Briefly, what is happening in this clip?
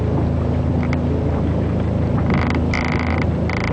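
A boat's inboard engine running steadily with a low, even hum.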